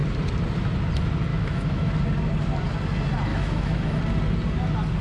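A motor vehicle's engine idling with a steady low hum, against street traffic noise.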